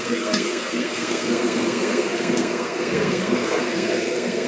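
Egg and oil sizzling steadily on a hot flat iron tawa while a spoon spreads the egg over a paratha.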